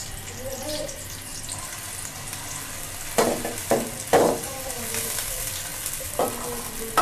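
Sliced onions sizzling steadily in hot oil in an aluminium karahi. A metal slotted spoon stirs them, knocking and scraping against the pan several times in the second half.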